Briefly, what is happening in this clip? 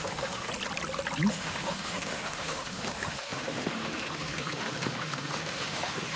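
Steady rush of a mountain stream.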